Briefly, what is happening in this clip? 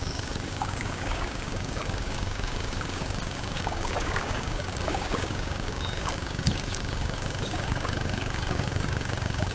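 River water lapping and splashing against a kayak's hull as it moves.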